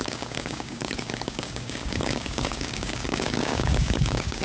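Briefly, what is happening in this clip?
Rain falling, first as an even hiss over a steady low hum.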